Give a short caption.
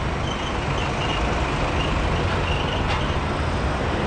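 Steady city street traffic noise: a continuous low rumble of passing road vehicles.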